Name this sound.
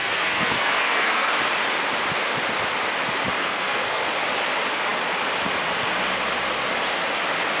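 wind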